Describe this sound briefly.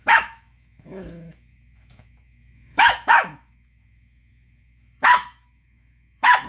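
Chihuahua puppy barking.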